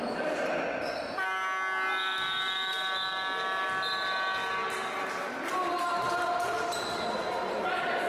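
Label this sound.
buzzer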